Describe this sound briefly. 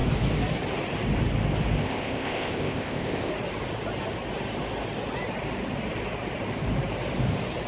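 A boat under way on a river: a low, steady engine drone with water rushing and wind buffeting the microphone.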